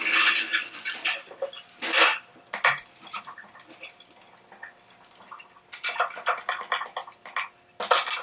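Small metal screws and washers clicking and clinking, with scraping and handling noises, as they are fitted and driven with a screwdriver into a quadcopter's plastic body. The clicks come in irregular clusters, with the loudest near the end.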